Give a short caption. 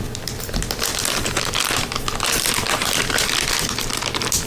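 Plastic soft-bait bag crinkling and rustling in irregular bursts as it is handled and opened and the worms are pulled out.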